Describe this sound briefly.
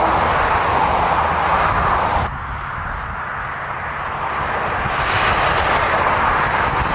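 Road traffic passing at speed.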